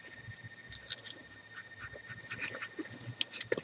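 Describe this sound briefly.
Two-week-old American Hairless Terrier puppies suckling at their mother: faint, irregular wet clicks and smacks, with soft rustling of bedding.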